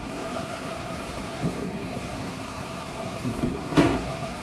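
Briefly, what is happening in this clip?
Wide-format inkjet printer printing a vinyl banner.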